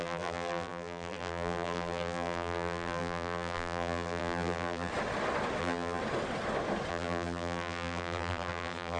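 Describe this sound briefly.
Heavy rain from a storm downpour falling steadily.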